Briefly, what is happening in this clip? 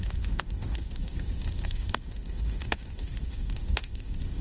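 Campfire crackling: frequent, irregular sharp pops and snaps over a steady low rumble.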